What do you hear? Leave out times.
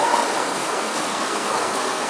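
Bottling and packaging line running.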